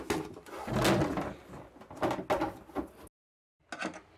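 Plastic cabinet cover of an RO water purifier being handled and pushed back onto its frame, giving a series of hollow plastic knocks and clunks, the loudest about a second in. After a short gap near the end come a few small sharp clicks as a screwdriver works on the cover.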